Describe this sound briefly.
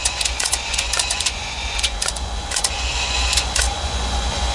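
Crackling radio-link static, with irregular sharp clicks over a steady low hum and hiss, on the crew's communications audio during the satellite deploy.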